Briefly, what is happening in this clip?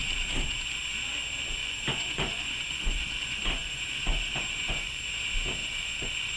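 Handling noise from a boxed action-figure package being held and turned in the hand: about a dozen light, irregular clicks and taps over a steady hiss.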